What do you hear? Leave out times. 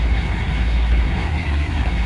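Propane-fuelled Toyota forklift engine running steadily while lifting a lathe on its steel stand off a pickup's bed, with a few sharp clunks spread through it.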